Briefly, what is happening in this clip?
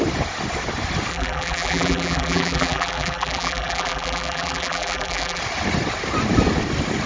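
Small sea waves breaking and washing up a sandy beach, with a low rumble of wind on the microphone.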